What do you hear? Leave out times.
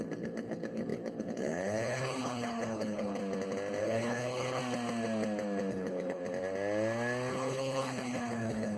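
Yamaha RX 100's single-cylinder two-stroke engine heard at the silencer outlet. It idles steadily.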